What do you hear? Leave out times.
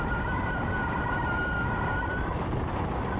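Rush of flight airflow over the camera microphone under a speed wing, a steady loud noise.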